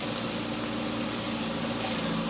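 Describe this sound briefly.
JCB 3DX Super backhoe loader's diesel engine running steadily as the machine works, an even hum that barely changes.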